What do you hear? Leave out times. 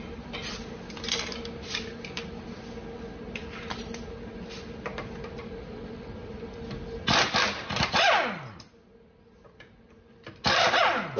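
Impact wrench loosening a car wheel's lug nuts.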